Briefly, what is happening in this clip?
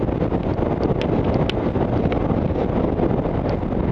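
Steady wind rush on a helmet camera's microphone while skiing downhill, blended with the hiss of skis sliding on snow.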